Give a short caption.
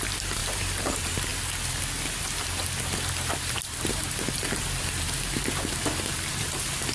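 Steady rain falling, with many separate drops tapping sharply on a surface against an even hiss of rainfall.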